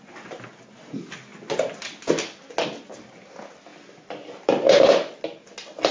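Irregular taps, knocks and scuffles of a Doberman and a small Prague ratter moving about and jumping down to the floor. A louder, longer scuffle comes about four and a half seconds in.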